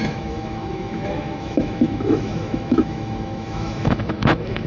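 Light knocks and taps of plastic popcorn buckets being handled and knocking against each other on a display pile. There are about eight of them, mostly from the middle onward, the loudest near the end, over a faint steady hum.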